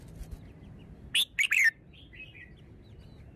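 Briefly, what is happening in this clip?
Caged red-whiskered bulbul singing.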